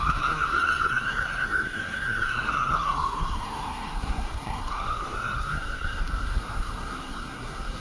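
Emergency-vehicle siren wailing: its pitch rises, holds, then falls slowly over about two seconds, and rises again about four and a half seconds in before fading near the end.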